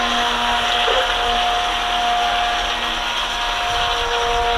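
Small electric water-jet motor of a radio-controlled boat running with a steady whine, over the rush of flowing brook water.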